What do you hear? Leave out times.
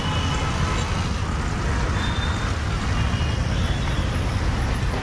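Road traffic heard from a motorcycle creeping through a busy junction: a steady rumble of engines, with a few faint short high tones.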